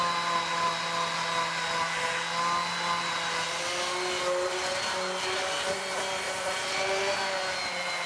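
Electric random orbital sander running steadily against a plywood edge, its motor pitch wavering slightly as it is pressed and moved along the wood, over a hiss of abrasion.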